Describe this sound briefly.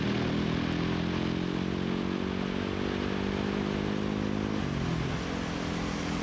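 Boeing C-17A Globemaster III's four Pratt & Whitney F117 turbofans running through touchdown and landing rollout, a dense jet rush.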